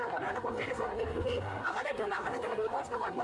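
Speech only: a woman talking continuously, with chatter from a crowd behind her.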